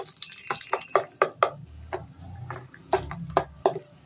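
Metal spoon stirring chutney in a steel bowl, clinking irregularly against the sides, with a low hum underneath from about two seconds in.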